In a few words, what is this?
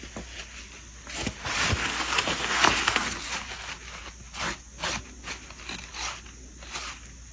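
paper towel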